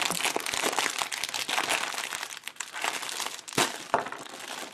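Plastic candy bag being torn open and crinkled by hand, with the foil-wrapped chocolate cups inside rustling against the plastic; a couple of sharper snaps near the end.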